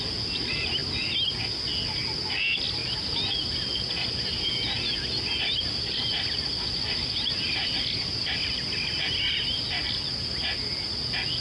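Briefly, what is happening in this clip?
A steady high insect trill with many birds chirping and calling over it, short calls coming and going throughout.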